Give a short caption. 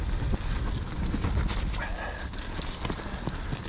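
Mountain bike riding fast down a rough dirt trail: tyres on loose ground and the bike rattling and knocking over bumps, over a heavy low rumble.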